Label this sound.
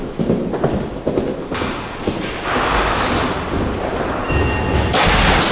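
footsteps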